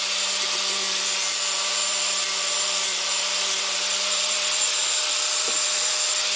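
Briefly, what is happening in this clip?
Small corded angle grinder running steadily against the edge of a wooden box, a motor whine over rough grinding noise.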